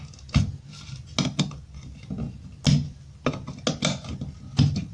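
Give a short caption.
Pliers clicking and scraping against a lamp socket's terminal and its metal housing: a string of irregular sharp metallic clicks.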